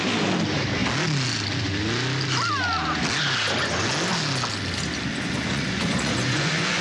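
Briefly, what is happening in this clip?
Yamaha XJ650 Turbo motorcycle engine revving hard, its pitch climbing and dropping again and again through the throttle and gear changes.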